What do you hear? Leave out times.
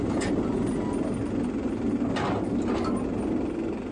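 A tractor engine runs steadily while its hydraulic lift tips a trolley of potatoes.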